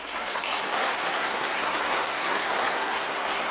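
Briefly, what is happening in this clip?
Audience applauding.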